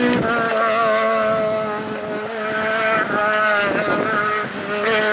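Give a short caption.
Rally cars at full attack on a tarmac special stage, their engines revving hard up through the gears. The engine note drops and rises again many times as the drivers lift, brake and downshift for corners.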